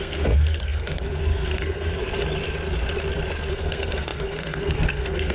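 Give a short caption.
Bicycle riding down a bumpy trail: wind buffets the microphone as a low rumble, the bike rattles and knocks sharply over bumps, and a steady hum runs underneath.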